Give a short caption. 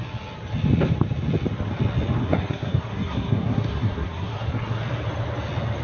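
Mitsubishi Fuso tractor head's 10DC11 V10 diesel engine pulling in fourth gear low range, heard from inside the cab.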